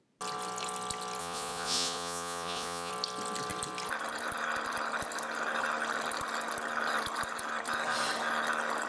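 The refill pump of a LetPot Max hydroponic system runs, jetting water into the basin with a steady hum and a splash. About three and a half seconds in its sound changes to a rougher, noisier run as the refill bowl it draws from empties and the pump keeps running.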